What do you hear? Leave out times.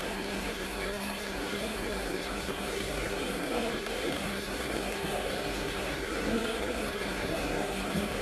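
Steady electrical mains hum with many overtones, with a faint indistinct murmur of the hall beneath it.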